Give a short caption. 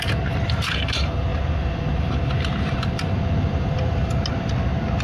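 Metal die-cast toy SUV being handled in the hand: scattered small clicks and rattles of its parts.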